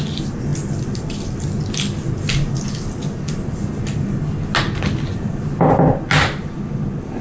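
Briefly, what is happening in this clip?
Hard-boiled eggshells being cracked and picked off by hand, small crisp crackles and clicks throughout.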